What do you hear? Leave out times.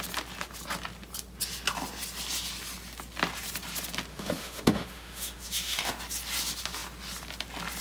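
Hands rubbing, squeezing and sifting powdered gym chalk in a bucket: soft crunching and hissing swishes of powder as it is worked and falls through the fingers.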